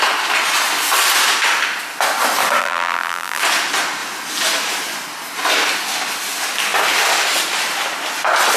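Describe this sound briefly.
Rustling and handling of a large gift bag as items are pulled out of it, with a few sharp knocks of objects against each other or the counter.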